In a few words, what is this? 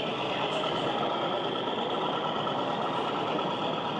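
model train horn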